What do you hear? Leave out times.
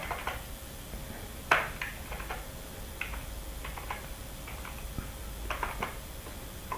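Computer keyboard keys pressed at an irregular pace: faint scattered clicks, some in quick little runs.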